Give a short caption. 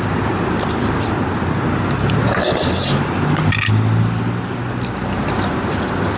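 Close-up eating sounds of cooked snails being sucked from their shells.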